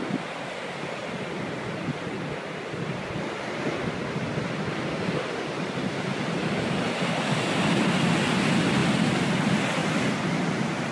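Ocean waves breaking and pounding on a rocky shoreline: a continuous rush of surf and white water that builds to its loudest a little past halfway as a wave breaks, then eases.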